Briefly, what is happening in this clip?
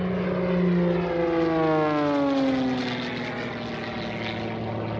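MXS aerobatic monoplane's piston engine and propeller running hard through a manoeuvre.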